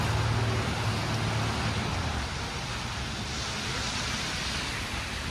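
City street traffic: a vehicle's low engine hum fades over the first two seconds as it passes, leaving a steady hiss of road noise.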